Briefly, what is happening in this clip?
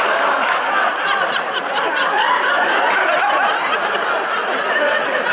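Audience laughing and chattering, with many overlapping voices and a few light knocks.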